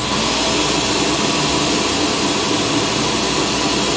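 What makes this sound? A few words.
vacuum cleaner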